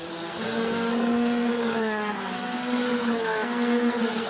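Racing karts' Rotax Max DD2 125 cc two-stroke engines running on track, a steady buzz that wavers slightly in pitch, with a brief rising whine about two seconds in.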